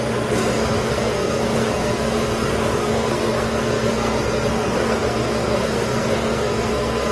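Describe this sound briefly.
Noodle-extruding machine running with a steady electric motor hum and whir.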